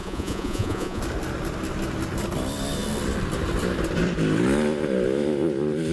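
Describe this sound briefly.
Custom 700cc two-stroke dirt bike engine running on track, its pitch rising and falling as the throttle is rolled on and off, at no more than half throttle. It pulls steadily, 'like a steam train'.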